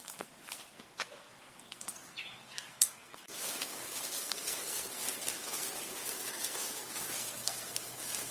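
Outdoor woodland ambience with scattered light knocks and a brief bird chirp; about three and a half seconds in it cuts to a steadier noisy background dotted with small knocks as a saddled horse walks under its rider.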